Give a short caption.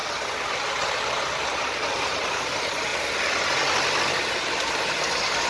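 Tractor engines running as a line of tractors drives slowly past one after another.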